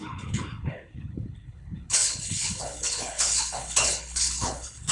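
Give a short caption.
Metal spatula scraping and clanking against a black iron kadai as vegetables are stir-fried, in quick repeated strokes.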